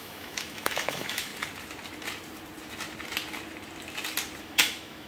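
Hands handling a small grey item over a fabric seat cushion: scattered soft crinkles and small clicks, with one sharper click near the end, over a faint steady hum.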